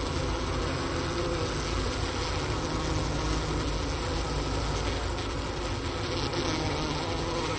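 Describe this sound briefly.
Overwintering honeybee colony humming inside the hive, heard close up at the inner cover.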